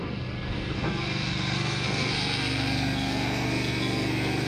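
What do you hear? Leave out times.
Brush truck's engine running steadily while it supplies water to the booster hose line.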